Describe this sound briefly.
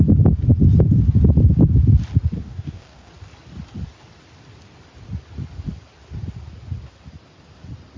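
Wind buffeting the microphone.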